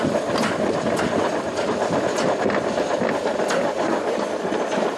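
Toboggan sled running down a stainless steel trough track: a steady rolling rumble with irregular clacks as it runs over the metal.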